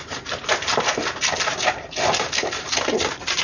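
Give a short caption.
Kitchen handling sounds.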